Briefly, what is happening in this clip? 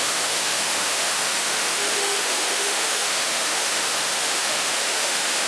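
Steady rush of the Bigăr waterfall: water spilling over a moss-covered rock face into a pool, an even, unbroken hiss.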